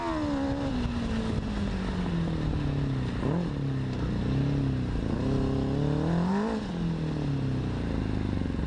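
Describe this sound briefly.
Off-road buggy's Suzuki 600 cc inline-four motorcycle engine driving the buggy over a rough grass track, heard close from on board. Its pitch keeps rising under throttle and dropping sharply as the throttle is lifted or a gear is changed.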